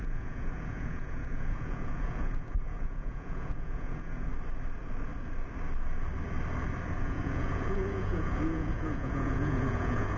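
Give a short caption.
A motorcycle on the move, heard from a handlebar-mounted camera: the engine running under heavy wind rumble on the microphone.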